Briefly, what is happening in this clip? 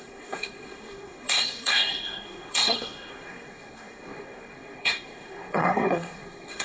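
Scattered clinks and knocks of a steel mixing bowl and small glass bowls being handled during hand-mixing of a dry stuffing, a few of them ringing briefly.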